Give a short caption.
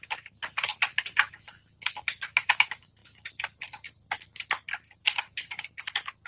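Typing on a backlit computer keyboard.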